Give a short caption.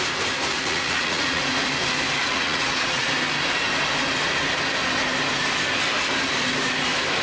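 Hopper cars of a long CSX coal train rolling past close by.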